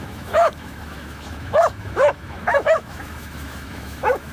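Blue Lacy working dogs barking while herding longhorn cattle: about six short barks in an uneven string, the loudest a little under two seconds in.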